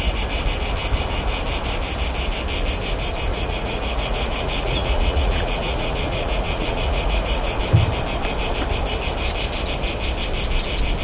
Unnamed Road, Valencia, España - Paseo por la Albufera
Una tarde de paseo por la Albufera de Valencia, una joya de la Comunidad Valenciana. Paseamos alrededor del lago, en este caso por unas pasarelas en donde nos paramos para grabar a una Chicharra [Cicadidae]. Se puede escuchar también un "piú-piú" de un ave que no logro saber cual es, lo que si se escucha es una Curruca Cabecinegra [Sylvia melanocephala] en el segundo 59 mas o menos. Se escucha el sonido del mar que está muy cerca y del lago, y algún coche pasar del parking cercano.
Comunitat Valenciana, España, 14 August 2020, ~19:00